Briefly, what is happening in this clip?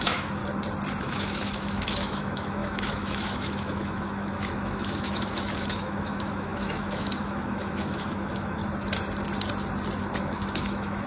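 Craft knife blade scraping and slicing into a dry bar of soap: a continuous crisp crackle of many small cuts as thin flakes and shavings come away.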